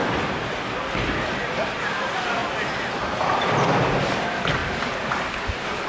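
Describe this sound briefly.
Bowling-centre din.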